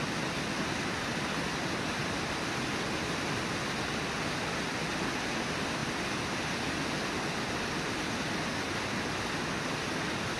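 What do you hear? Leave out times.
Steady rushing of the Brooks River's flowing water, an even noise at a constant level.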